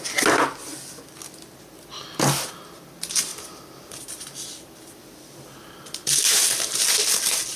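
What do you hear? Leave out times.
Packing being opened by hand: tape peeled from a cardboard shipping box, cardboard handled, and a bubble-wrap sleeve crinkled and torn off a boxed phone case. Irregular rustles, tears and knocks.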